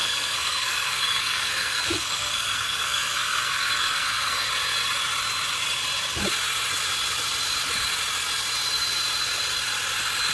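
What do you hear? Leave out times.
Creality Falcon2 22W diode laser engraver cutting 6 mm plywood: a steady whirring hiss with a high, even whine and a few faint ticks.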